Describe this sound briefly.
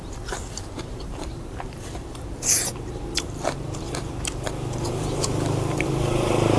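Close-up mouth eating sounds: lip smacks, small wet clicks and chewing as a bite of braised river snail curry and greens is taken and eaten.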